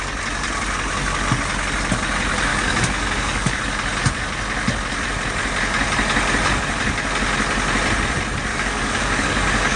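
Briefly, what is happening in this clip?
A 1983 Ford F350's 6.9-litre V8 diesel engine idling steadily.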